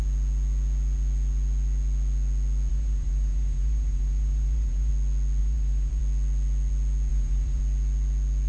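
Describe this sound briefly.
Steady low electrical mains hum picked up by the recording setup, with a faint high-pitched whine above it and a few faint ticks now and then.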